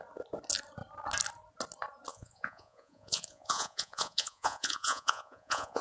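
A person chewing mouthfuls of rice and curry eaten by hand, with many irregular wet mouth clicks and smacks and crunchy bites that fit a slice of raw onion taken with the rice.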